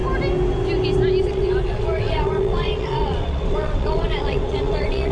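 Airport tram (automated people mover) running on its guideway: a steady electric drive whine that slowly rises in pitch as it picks up speed, over a constant low rumble, with voices talking.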